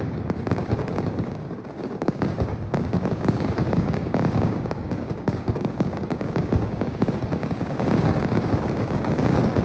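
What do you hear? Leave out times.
Mascletà firecrackers going off in rapid, unbroken strings of loud bangs.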